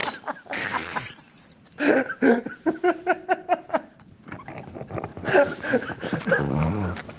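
Two men laughing hard. In the middle, one lets out a run of quick, even ha-ha pulses, about four or five a second.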